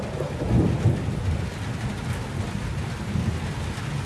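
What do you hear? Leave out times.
Thunder rumbling over steady rain.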